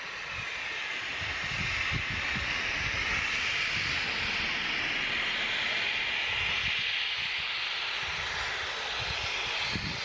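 Steam locomotive blowing off steam at its safety valves: a loud, steady hiss that builds at the start and cuts off near the end, with low rumbling gusts underneath.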